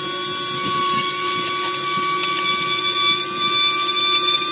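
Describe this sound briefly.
Small handheld rotary tool with a drill bit running steadily, a high whine, as it drills holes in a plastic scale-model car body. The whine climbs slightly in pitch.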